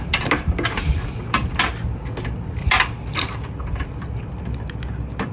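Irregular sharp plastic clicks and taps of a SATA power connector being handled and pushed onto a hard drive in a steel PC case, the loudest click about two and a half seconds in.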